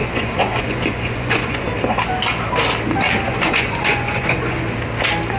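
Close-miked chewing of a mouthful of food, an irregular run of moist clicks and crackles.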